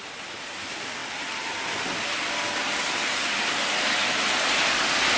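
OO gauge model trains running on the layout's track: a steady rushing of wheels and motor with a faint whine, growing steadily louder as a train approaches.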